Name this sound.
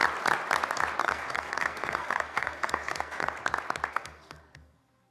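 applause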